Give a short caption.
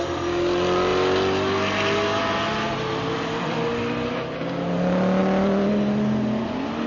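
Race cars passing one after another at speed, their engines revving up with rising pitch and dropping at each gear change. The engine noise is loud and continuous, briefly quieter between cars.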